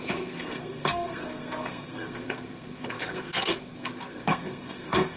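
Steel traps being lifted and flipped over in a tub of dip: a few separate metal clinks and knocks of trap jaws and springs, the loudest about three seconds in, over a faint steady hum.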